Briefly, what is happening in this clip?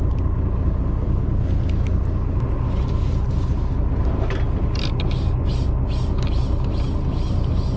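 Boat engine running steadily with a constant low rumble and a faint steady whine.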